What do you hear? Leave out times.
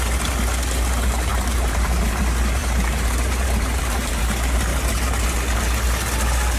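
Steady rush of running water.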